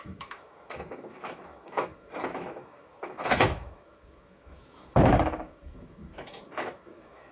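A series of irregular knocks and thumps, the loudest a sudden one about five seconds in.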